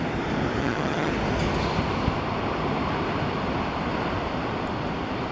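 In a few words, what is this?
ambient noise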